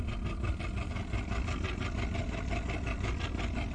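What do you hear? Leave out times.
A small fishing boat's motor running steadily at low trolling speed.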